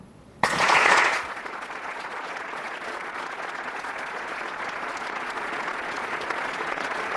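Large audience applauding, starting suddenly with a loud burst less than a second in, then settling into steady clapping.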